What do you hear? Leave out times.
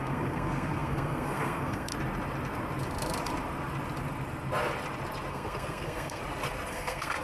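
Steady engine and tyre noise of a car driving and slowing, heard from inside the cabin through a dash camera.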